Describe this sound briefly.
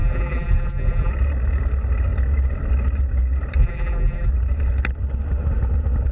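Wind buffeting a mountain-bike action camera's microphone at riding speed: a heavy low rumble, broken by scattered sharp clicks and knocks as the bike and camera mount rattle over a rough, rooty dirt trail.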